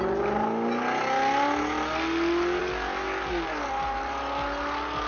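Ford hatchback's engine revving hard as the car slides across dry dirt. Its pitch climbs for about three and a half seconds, drops sharply about three and a half seconds in, then holds steadier over a hiss of tyres and grit.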